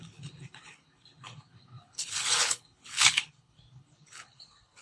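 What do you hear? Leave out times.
Coconut husk fibre being torn off a sprouted coconut by hand: a few sharp ripping tears.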